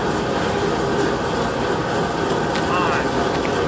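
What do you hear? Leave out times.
Large drum fan running with a steady whirring drone.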